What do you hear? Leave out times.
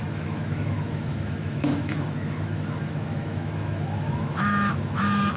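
A steady low hum throughout.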